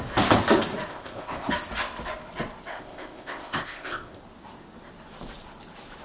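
A collie and a Belgian Tervuren puppy panting between bouts of play, a quick run of breaths that dies away about three and a half seconds in, with a few more near the end.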